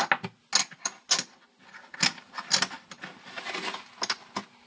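Casino chips clicking against one another as they are picked up, counted and stacked: an irregular run of sharp clicks with short pauses between.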